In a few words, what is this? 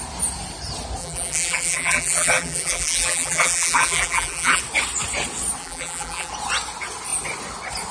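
dog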